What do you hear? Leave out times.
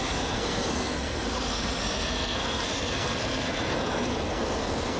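Freight cars of a CN freight train rolling past close by: a steady rumble of steel wheels on rail with repeated clickety-clack over the rail joints.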